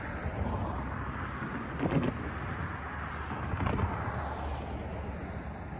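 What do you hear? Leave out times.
Road traffic at a railroad crossing.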